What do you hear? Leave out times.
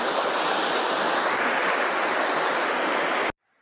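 Shallow rocky forest stream running over stones.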